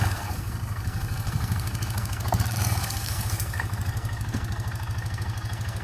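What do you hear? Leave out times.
Arctic Cat ATV engine idling.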